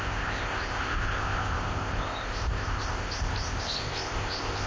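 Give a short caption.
Wind buffeting the microphone as a steady low rumble.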